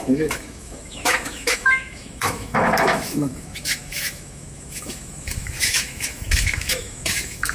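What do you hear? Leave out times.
Scattered light metal clicks and knocks from hands working a shipping container's door locking handle and bolt seal.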